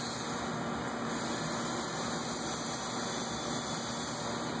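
Steady hiss with a faint low hum: shop room tone with no distinct work sounds.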